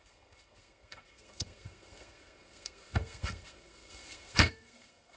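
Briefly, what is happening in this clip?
Metal clicks and knocks from handling a PCP air rifle during assembly, with light rubbing of parts in between. There are a few sharp clicks.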